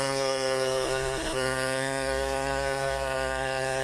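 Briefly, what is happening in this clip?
Stihl 070 two-stroke chainsaw ripping lengthwise through a log at full throttle, its engine note steady under load.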